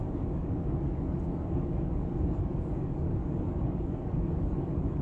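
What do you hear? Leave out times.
Steady low drone of an airliner's cabin in flight: engine and airflow noise as heard from a window seat, with a constant low hum and no change in level.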